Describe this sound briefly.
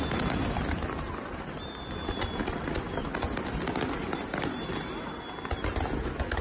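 Large aerial fireworks display: shells bursting in quick, irregular succession as sharp bangs and crackles over a continuous low rumble.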